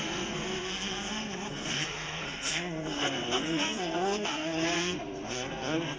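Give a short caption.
Motocross dirt bike engines buzzing on the track, their pitch rising and falling as the throttle opens and closes through the turns.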